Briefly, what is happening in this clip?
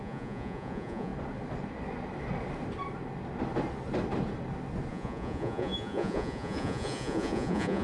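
JR East 209 series (2100 subseries) electric commuter train running, heard inside the passenger car: a steady rumble of wheels and running gear. Clicks of wheels passing over rail joints come now and then.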